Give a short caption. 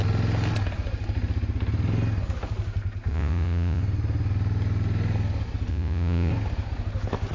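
Honda FourTrax 300 ATV's single-cylinder four-stroke engine running at low speed, its note rising and falling with the throttle as it crawls through swamp grass, with dry grass brushing and crackling against the machine.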